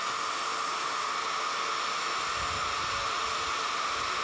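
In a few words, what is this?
die grinder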